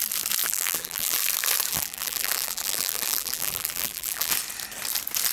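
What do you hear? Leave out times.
Food packaging being handled and opened, crinkling and tearing in quick irregular crackles that swell and ease off several times.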